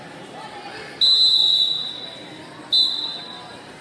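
Referee's whistle blown twice to stop the wrestling action: a long shrill blast of about a second, then a shorter one. A murmur of gym crowd sits underneath.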